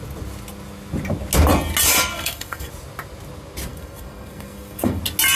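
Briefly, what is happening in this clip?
Intermittent metallic clinks and knocks from hand work on copper pipe and brass valve fittings, with two brief hissing bursts.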